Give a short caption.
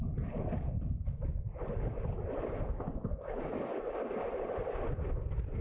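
Loud, continuous rumble and scrape of a moving passenger train on the track, with wind buffeting the microphone.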